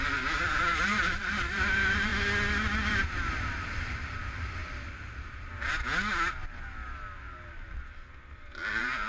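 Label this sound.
dirt bike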